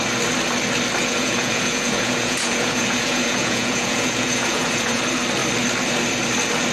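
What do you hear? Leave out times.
Metal lathe running steadily, turning down an aluminium bar as the tool is fed along it by hand.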